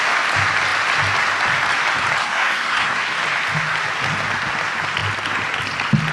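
Audience applauding steadily, easing off slightly toward the end, with a few short low thumps near the end.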